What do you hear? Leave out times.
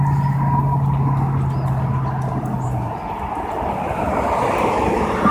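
Steady road traffic noise from passing cars.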